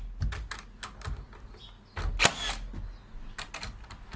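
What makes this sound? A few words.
nail gun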